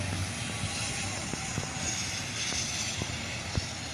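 A steady rushing noise with scattered short knocks, made by someone running across grass while holding the phone.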